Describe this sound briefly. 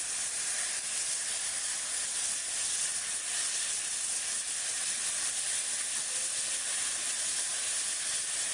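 Pannier tank steam locomotive giving off a steady hiss of steam.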